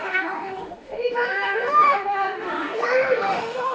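Young children chattering and calling out, with adult voices among them; the voices dip briefly about a second in.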